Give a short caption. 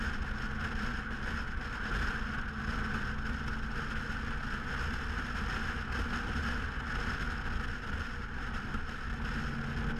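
Straight-piped 5.0 L V8 of a 2014 Ford Mustang GT cruising at highway speed: a steady low exhaust drone mixed with wind and road noise.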